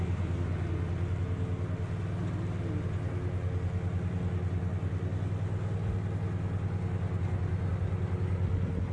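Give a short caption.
Ariens zero-turn riding mower running steadily while it cuts tall grass, its engine note even throughout.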